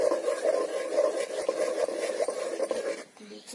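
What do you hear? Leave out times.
Metal spatula stirring thick rice-flour and jaggery batter in a metal pot, scraping and knocking against the pot continuously as the flour cooks into the syrup.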